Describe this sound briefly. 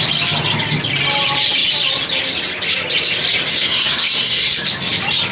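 A colony of budgerigars chattering all at once, a dense mass of overlapping chirps and squawks.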